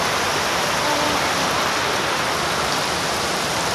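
Floodwater rushing steadily through an overflowing storm drain.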